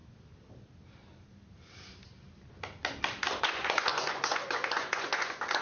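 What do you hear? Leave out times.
Audience applause.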